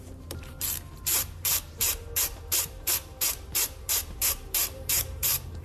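Ratchet wrench clicking in a steady run of about fourteen clicks, about three a second, as a 13 mm socket turns the nut off a car battery's negative terminal post.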